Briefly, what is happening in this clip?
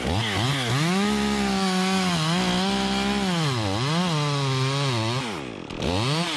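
Stihl two-stroke chainsaw running at full throttle as it cuts through a tree trunk, its engine pitch repeatedly dipping and rising as the chain loads in the cut. It cuts in two long bursts with a lull between.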